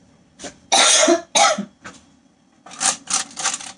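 A person coughing, two harsh bursts about a second in. Then a rapid run of sharp clicks, several a second, as metal tongs work the ribs against a metal sheet pan.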